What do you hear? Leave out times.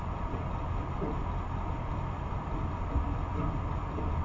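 Steady hiss and hum of a trail camera's microphone with a faint steady whine, broken by a few faint short sounds.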